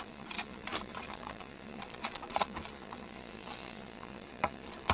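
Lego plastic pieces clicking and rattling in irregular small taps as a hand works at the stuck roof of a Lego train car, trying to pry it open.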